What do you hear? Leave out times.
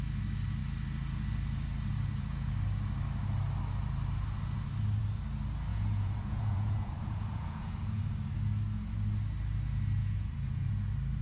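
Scag Tiger Cat zero-turn mower running steadily while cutting grass, its engine sound fading gradually as the mower moves off across the lawn.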